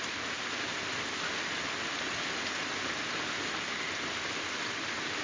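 Torrential rain on a thin one-touch tent, heard from inside as a steady, dense hiss.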